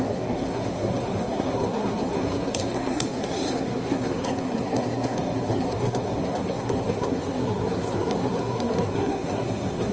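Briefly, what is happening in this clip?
Electric drill running steadily as it drills 3/16-inch screw holes through hand-forged 1/8-inch iron flat-bar strap hinges, with a couple of light metal clicks.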